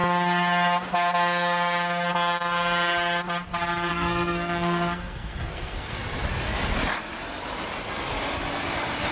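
A vehicle horn in a passing tractor convoy, held as one long steady blast that breaks off briefly twice and stops about four and a half seconds in. Tractor engines and traffic noise go on after it.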